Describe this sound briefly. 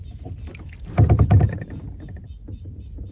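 Hooked rainbow trout thrashing at the water's surface beside a kayak: irregular splashes.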